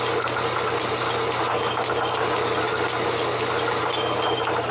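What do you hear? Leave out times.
South Bend metal lathe running in back gear with a steady hum, while silicon carbide lapping grit grinds between a hand-held taper lap and the spinning MT3 headstock taper. The grinding comes through as a continuous dense gritty ticking and crackling.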